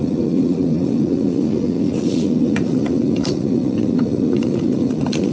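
A steady low hum with a few light clicks and taps from handling an object close to the microphone; the sharpest click comes about three seconds in.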